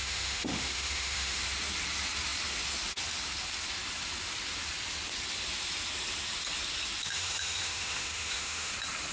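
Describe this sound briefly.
Minced chicken sizzling steadily in a metal wok while a metal spatula scrapes and knocks against the pan.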